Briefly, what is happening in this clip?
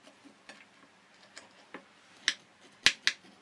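A knife cutting through a crisp-crusted rava handvo (semolina cake) on a plate.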